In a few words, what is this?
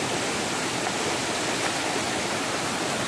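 waterfall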